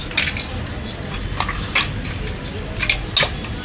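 Hands washing small fried fish pieces in salted water in a steel bowl and squeezing them out: soft wet squishing with a few short, sharp clicks.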